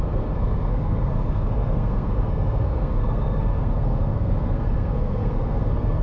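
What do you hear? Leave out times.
Steady engine drone and road noise heard inside the cab of a Peterbilt 389 tractor-trailer at highway speed. A thin high whine sits over it through the first two-thirds, and the sound shifts at about that point.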